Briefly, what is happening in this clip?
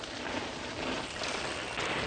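Mountain bikes riding past on a dirt forest trail: tyre noise over the dirt grows louder as the riders come closer.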